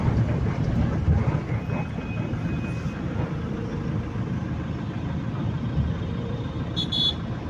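Car driving, heard from inside the cabin: low, steady engine and road noise. A short high beep comes near the end.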